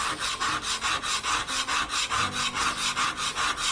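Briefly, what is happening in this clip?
A small steel hand-plane part being rubbed back and forth on a flat metal sharpening plate.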